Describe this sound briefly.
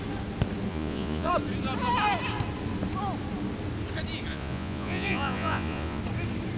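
Distant shouts and calls of soccer players on an open field, coming in short scattered bursts, over a steady low rumble.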